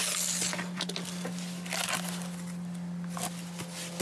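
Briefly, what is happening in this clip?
Electric drill with a 3/8-inch masonry bit drilling mounting holes into a brick wall.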